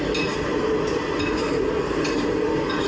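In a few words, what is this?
mouse wheel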